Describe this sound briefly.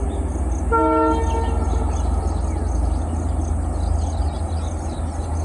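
Locomotive horn of an approaching passenger express, a chord of several steady tones.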